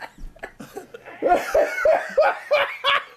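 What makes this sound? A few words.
laughter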